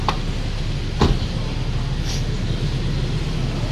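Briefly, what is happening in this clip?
Steady low hum of a vehicle engine running.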